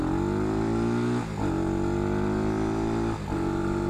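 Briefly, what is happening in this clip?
CG250-type 230cc single-cylinder motorcycle engine accelerating.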